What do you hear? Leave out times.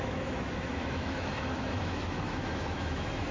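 Intermodal freight cars carrying double-stacked containers and trailers rolling past: a steady rumble of steel wheels on rail, with a steady whining tone running through it.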